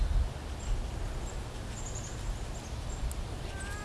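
Outdoor garden ambience: a small bird's high, short chirps in quick little runs now and then, over a low, uneven rumble.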